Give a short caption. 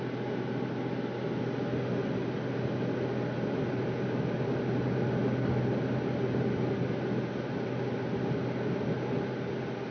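The EZ30 flat-six engine of a 2002 Subaru Outback idling steadily, running in closed loop on new oxygen sensors.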